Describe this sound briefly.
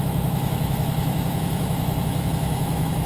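Vehicle engine and road noise heard from inside the cab, a steady low drone, as it drives slowly through shallow floodwater running across the highway.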